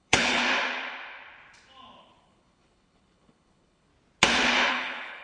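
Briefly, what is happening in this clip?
.357 Magnum gunshots: three shots.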